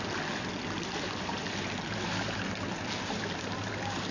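Rainwater running and trickling through a flooded street, over a low steady hum. A single short sharp knock comes about a third of a second in.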